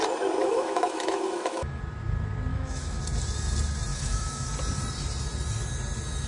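A few faint clicks of wires and clips being handled, then, from about one and a half seconds in, a low uneven hum from a small DC gear motor turning slowly on a little current through the transistor circuit.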